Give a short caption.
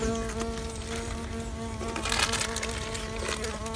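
Bee fly (Bombylius major) hovering, its wingbeat giving a faint, steady buzzing hum that wavers slightly in pitch.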